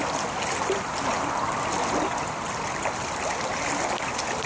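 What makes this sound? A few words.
river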